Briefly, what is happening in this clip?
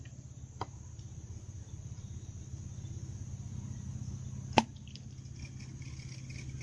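Steady low drone of a boat's engine running on the river. Four sharp clicks cut through it.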